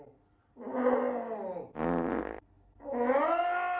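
An elderly man giving wordless mock-angry growls and roars. There are three cries: one about a second in, a short rasping one at about two seconds, and a longer drawn-out one from about three seconds.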